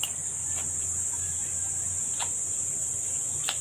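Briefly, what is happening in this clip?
A metal spoon clicks and scrapes against a ceramic bowl of rice and squid in scattered bunches, over a steady high-pitched hiss.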